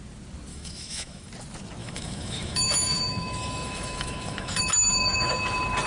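A small bell struck twice, about two seconds apart. Each strike rings on with a clear, steady high tone, and the ringing of the first is still sounding when the second comes.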